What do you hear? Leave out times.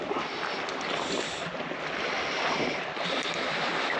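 Light wind and water around a small boat, with a few faint clicks and rattles from a lure's double hooks as they are worked free of a landed rainbow trout's mouth.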